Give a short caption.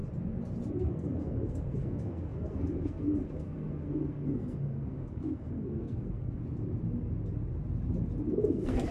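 Domestic pigeons cooing, many low burbling coos overlapping without a break.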